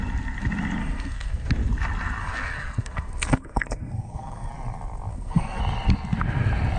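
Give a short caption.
Water rushing and gurgling over an underwater action camera's housing as the diver swims, with a strong low rumble and scattered clicks.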